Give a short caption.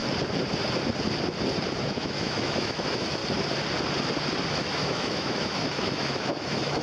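Wind rushing steadily across the microphone over open water, with waves lapping.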